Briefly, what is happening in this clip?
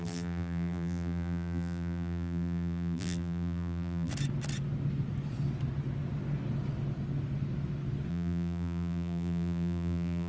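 New Holland CX8070 combine harvester running steadily under load while cutting barley: a constant low engine drone with machinery noise.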